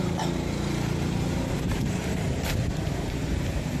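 Diesel engine of an asphalt paver running steadily, with a couple of short metallic knocks about two and three seconds in.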